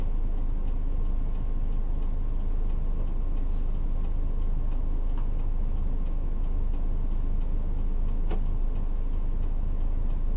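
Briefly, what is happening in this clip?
City bus diesel engine idling steadily while the bus stands at a red light, heard from inside the cabin, with a steady ticking.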